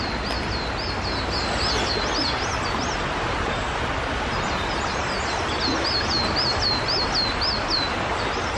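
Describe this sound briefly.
Woodland birdsong in early spring.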